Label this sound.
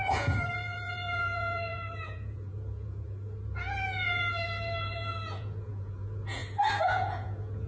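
cat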